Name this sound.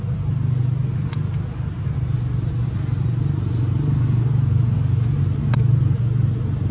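vehicle engine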